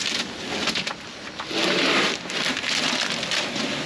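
Blue masking tape being peeled off a freshly painted boat hull: a crackling, tearing rip in several pulls.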